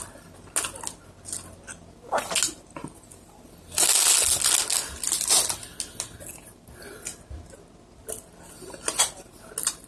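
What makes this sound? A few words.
plastic wrapper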